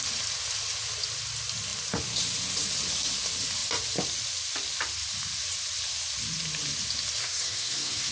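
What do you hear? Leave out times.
Chopped onions frying in hot oil in a metal pot, a steady sizzle.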